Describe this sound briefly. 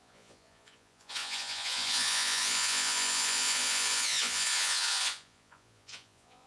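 DeWalt Atomic cordless drill driving a screw through a metal D-ring hanger into a wooden stretcher bar.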